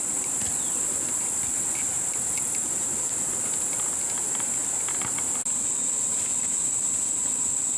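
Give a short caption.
Steady, high-pitched drone of a forest insect chorus, with scattered light clicks and rustles.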